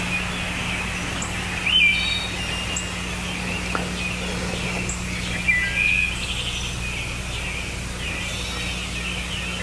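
Birds chirping now and then over a steady low hum, with slightly louder chirps about one and a half and five and a half seconds in.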